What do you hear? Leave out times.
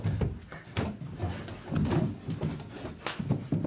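Several people's footsteps thudding up a carpeted wooden staircase.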